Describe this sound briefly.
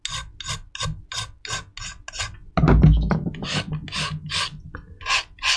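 Hand filing and sanding a grey plastic model kit part.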